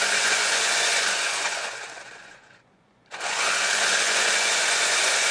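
WLtoys 144001 RC buggy's 2845 brushless motor and gear drivetrain, on a 2S LiPo, spinning the wheels in the air: a steady whine with gear noise. It runs twice: the first run winds down over about a second, and after a short gap a second run starts about halfway through.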